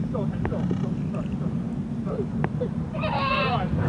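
A young child's high, wavering squeal lasting about a second, near the end, over steady low background noise.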